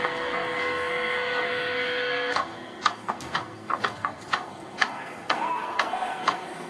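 A scoreboard buzzer sounds one steady, multi-toned note that cuts off sharply about two and a half seconds in. After it comes a run of sharp clicks and knocks, roughly three a second.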